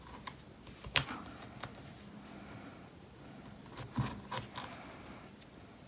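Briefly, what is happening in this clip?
Scattered light clicks and taps of a pointed craft tool and small paper pieces on the work mat as tiny foam adhesive dimensionals are picked off their sheet and pressed on.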